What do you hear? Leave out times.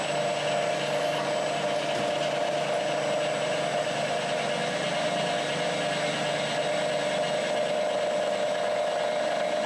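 Bridgeport milling machine running steadily with its spindle turning, drilling the mounting holes in the filter body; an even hum with no change in speed.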